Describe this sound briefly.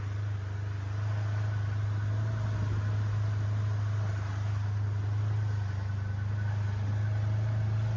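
Vehicle engine running with a steady low drone while driving slowly.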